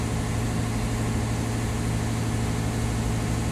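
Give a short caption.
An engine running steadily at an even speed: a deep, constant hum with no change in pitch or loudness.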